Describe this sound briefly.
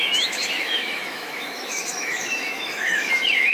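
Small birds chirping and singing, many short rising and falling calls over a faint steady hiss.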